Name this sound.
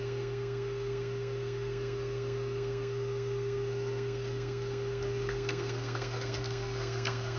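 car crusher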